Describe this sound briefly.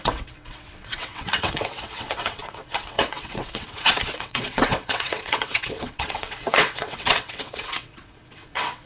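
2019-20 Upper Deck hockey hobby box being opened and its foil-wrapped card packs handled.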